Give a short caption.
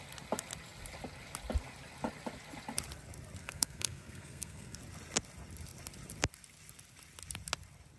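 Open wood fire crackling, with many sharp pops and snaps scattered over a steady low rush.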